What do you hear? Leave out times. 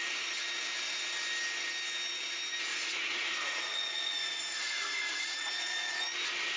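Sliding table panel saw running with a steady high whine while its blade cuts through a glued-up solid hardwood panel.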